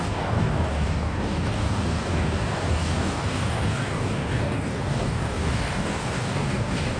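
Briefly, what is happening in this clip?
Norfolk Southern double-stack intermodal well cars rolling past, a steady rumble of steel wheels on rail.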